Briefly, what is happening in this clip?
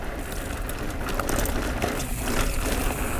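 YT Jeffsy 29 enduro mountain bike rolling down a dirt singletrack: tyre noise on the dirt, short clicks and rattles from the bike over bumps, and a low wind rumble on the microphone, all growing louder as speed picks up.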